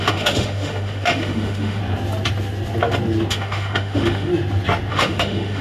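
Scattered light metallic clicks and taps of a screwdriver working on a room heater's sheet-metal frame, a few separate clicks over a low steady hum.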